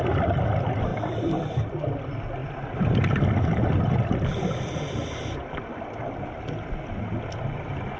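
Scuba diver breathing through an open-circuit regulator: gurgling bursts of exhaled bubbles alternating with the hiss of the regulator on inhalation, the hiss heard twice, about half a second in and again past the middle, with faint scattered clicks.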